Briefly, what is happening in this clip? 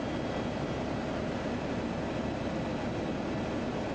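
Steady in-flight cabin noise of a small sightseeing aircraft, its engine running at an even cruise with a dense drone and a few faint steady whines.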